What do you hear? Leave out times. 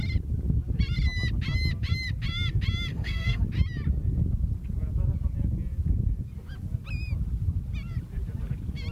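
Gulls calling in short, scattered cries.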